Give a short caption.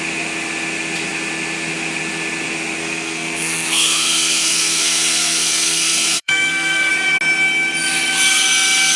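SOSN 1325 ATC CNC router running with a steady mechanical whine.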